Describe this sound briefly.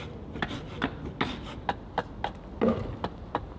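A blade carving a green-wood blank braced on a log chopping block: scattered sharp cuts.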